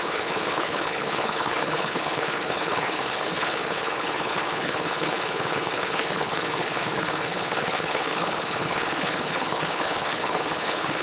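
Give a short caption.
Ransomes Matador mower's single-cylinder JAP petrol engine running steadily, having just started.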